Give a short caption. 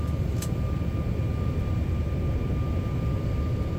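Airliner cabin noise during descent on approach to landing: a steady low rumble of engines and airflow, with a constant thin whine running through it.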